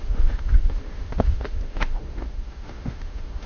Capuchos Sintra, Lisbon, climb
Capuchos Convent, Sintra, Climbing rocks, leaves, children and adults talking